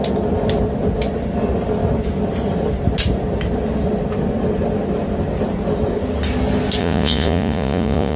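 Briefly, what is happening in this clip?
Light metallic clinks and taps as steel tongs and tools are handled on a vise-mounted steel die block: scattered single knocks, not a run of hammer blows, over a steady background rumble.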